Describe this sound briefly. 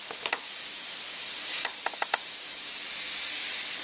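Aluminium stovetop moka pot brewing on an electric hob: a steady hiss of steam with scattered pops and crackles as coffee is forced up the spout.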